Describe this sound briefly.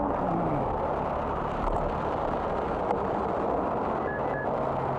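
Steady rushing noise of a bicycle ride beside a road: wind and rolling noise at the handlebar-mounted camera mixed with the hum of cars driving past on the adjacent street.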